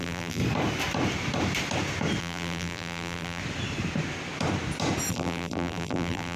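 A butcher's cleaver chopping mutton into small pieces on a round wooden block: a quick run of sharp chops, a short pause about halfway, then another run of chops.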